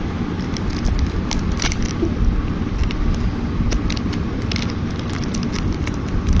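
Crinkling and many irregular sharp clicks of a Kinder Joy egg's foil wrapper and plastic capsule being handled and opened.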